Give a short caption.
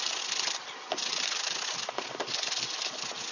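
Stiff-bristled brush scrubbing a lathered Nike Air Max 90 sneaker: continuous scratchy rubbing of bristles through soap foam, with many small sharp clicks.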